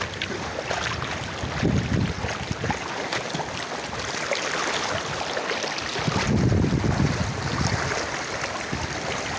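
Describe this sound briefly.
Floodwater rushing across a flooded crop field in a steady hiss, with gusts of wind buffeting the microphone now and then.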